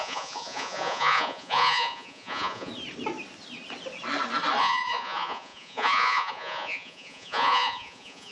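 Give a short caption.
A flock of domestic geese honking over and over, many loud calls overlapping at irregular intervals.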